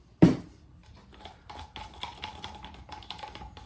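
A single sharp knock about half a second in, then paint being stirred in a clear plastic cup with a wooden stick: rapid clicking and scraping of the stick against the cup's sides.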